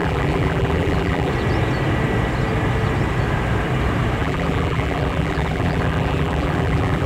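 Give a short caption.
The four Allison T56 turboprop engines of a P-3C Orion patrol aircraft running steadily, heard from afar as an even low drone with a faint steady high whine.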